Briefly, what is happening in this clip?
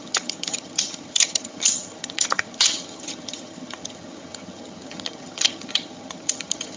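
Plastic candy-egg wrapping crinkling and crackling as it is peeled and torn open by hand.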